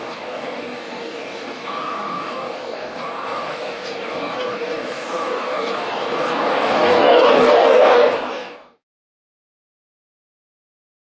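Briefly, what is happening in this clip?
InterCity 225 train of Mk4 coaches moving slowly past along the platform, with a steady hum carrying a few faint steady tones.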